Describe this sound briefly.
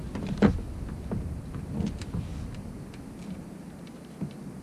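Low rumble of water and wind around a plastic fishing kayak, with scattered sharp knocks and clicks while a fish is reeled in.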